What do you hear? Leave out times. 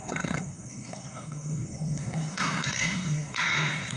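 Plastic clicks and rattles from handling a remote control: its battery cover comes off and AA batteries are pushed into the compartment.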